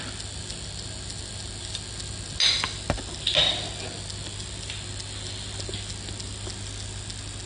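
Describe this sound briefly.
Metal serving spoon clinking and scraping against a frying pan and a ceramic bowl as stir-fried noodles are spooned out: a dozen or so sharp, irregular clinks and taps with quiet gaps between them.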